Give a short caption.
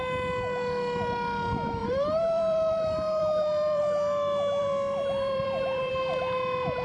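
Fire truck sirens.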